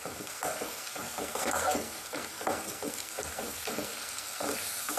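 Metal slotted spoon scraping and tapping against an aluminium kadai in irregular strokes as instant noodles are stirred, over the sizzle of the cooking noodles.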